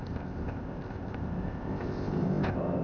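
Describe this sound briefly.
Car heard from inside its cabin, first running slowly and waiting with a low steady rumble.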